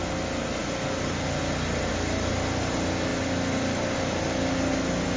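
Supermarket refrigeration compressor rack running: a loud, steady machine-room drone with a constant low hum.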